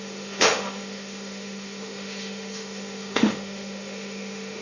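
Two short knocks, about three seconds apart, as a steel mixer-grinder jar loaded with tomatoes is handled and set down on a wooden chopping board, over a steady low hum.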